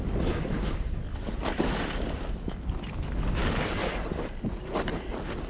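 Skis hissing and scraping over bumpy snow in a series of uneven swooshes, with wind rumbling on the microphone.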